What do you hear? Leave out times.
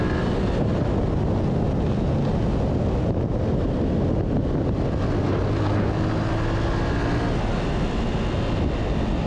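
Motorcycle engine running while riding, under heavy wind noise on a helmet-mounted microphone; the engine note rises and falls a few times as the bike speeds up and eases off.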